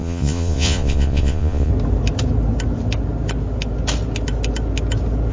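Indicator relay of a 2002 VW Golf clicking at random, in an irregular run of sharp clicks, over steady engine and road noise inside the moving car's cabin. The stray clicking is the sign of worn or dirty contacts in the indicator stalk.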